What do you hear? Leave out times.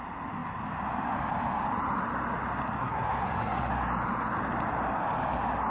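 Boeing 777 freighter's twin GE90 turbofan engines running at taxi power: a steady jet rush that swells and eases in slow waves as the aircraft taxis and turns toward the listener.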